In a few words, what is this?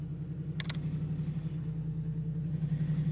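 truck engine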